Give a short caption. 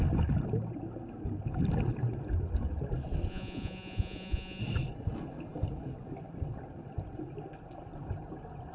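Scuba regulator breathing heard underwater.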